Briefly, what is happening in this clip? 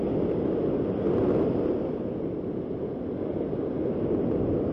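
Ocean surf breaking and washing up a sandy beach, with wind buffeting the microphone.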